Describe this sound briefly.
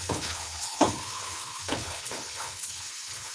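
Masala of onion, tomato, ginger-garlic paste and ground spices sizzling in oil in a frying pan, with a wooden spatula scraping and tapping against the pan at an irregular pace as it is stirred.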